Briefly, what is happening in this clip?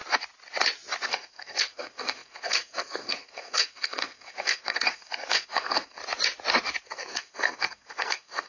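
Fingers tapping on the lid and side of a white ceramic salt dish.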